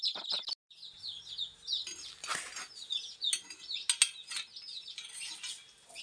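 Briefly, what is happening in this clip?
Angle grinder running with a steady high whine while a copper tube is pressed against its abrasive disc in about ten short, loud bursts of grinding.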